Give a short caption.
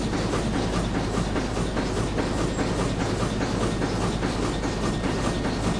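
A ship's steam engine running, with a steady, fast rhythmic clatter over a constant low hum.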